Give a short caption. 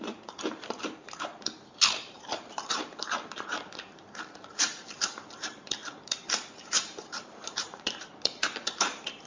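Close-up chewing and crunching of dry, crunchy snack mix (tortilla chips, potato sticks and corn puffs) eaten by hand.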